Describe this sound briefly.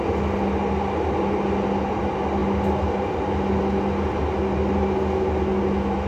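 Palembang LRT light-rail car running at speed, heard from inside the car: a steady rumble of wheels and traction gear.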